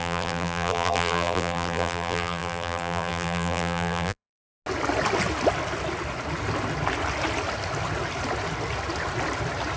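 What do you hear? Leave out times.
Stream water flowing steadily over a low step and riffle in its bed. It is heard as four stretches, each cut off abruptly by a brief silence.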